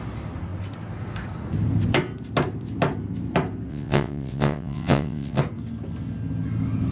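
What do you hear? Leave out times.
Hammer knocks on the steel front suspension parts of a truck.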